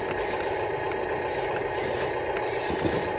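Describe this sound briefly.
Radio-controlled model truck driving, with a steady mechanical running sound.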